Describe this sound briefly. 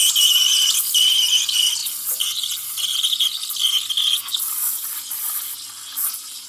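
Steam from a stovetop moka-pot steam wand frothing milk in a stainless steel pitcher.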